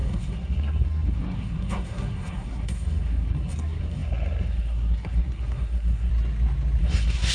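Diesel engine of heavy construction equipment running steadily, a low rumble, with a short hiss about seven seconds in.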